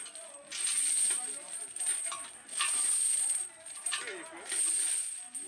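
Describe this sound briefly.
Heavy steel lifting chains hanging from a loaded barbell clinking and jangling with each bench-press repetition, as the bar is pressed up and lowered.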